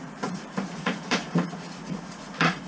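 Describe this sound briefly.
Irregular light knocks and clicks of things being handled and moved around on a bus floor during repair and cleaning work.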